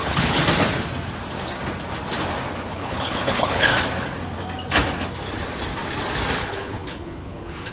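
Corrugated metal roller shutter being pushed up by hand, rattling as it rolls, with a sharp clank about four and a half seconds in. A steady low hum runs underneath.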